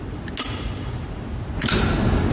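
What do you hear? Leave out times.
Flip-top metal lighter lid being flicked open and snapped shut.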